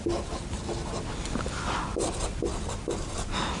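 Marker pen writing on a whiteboard: a series of faint short strokes and taps as words are written.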